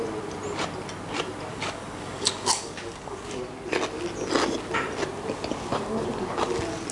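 Close-miked biting and chewing of a crisp raw white radish stick: wet crunching and mouth noises, with sharper crunches about two and a half, four and seven seconds in.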